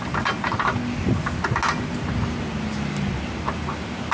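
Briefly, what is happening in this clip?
Light metal clicks and clinks of bolts and nuts being fitted by hand to a steel hitch bracket on a trailer frame.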